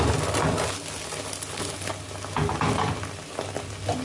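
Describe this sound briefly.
Glass pan lid and spatula clinking and knocking against a nonstick frying pan.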